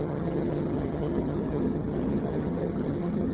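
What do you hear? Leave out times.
Close passing of two trains: the coaches of an oncoming express run past on the next track with a steady rushing roar of wheels on rails and wind.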